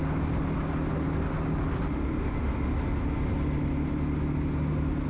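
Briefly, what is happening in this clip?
Motorcycle engine running at road speed.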